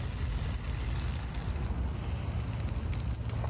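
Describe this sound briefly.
Wind rumbling on the microphone, with faint crackling from a wood fire.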